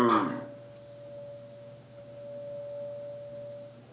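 A steady pure tone held at one pitch, heard alone over a faint low hum once a short stretch of speech at the start ends.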